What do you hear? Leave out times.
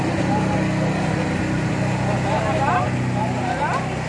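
A small engine runs steadily with a low, even hum, under the voices of a crowd.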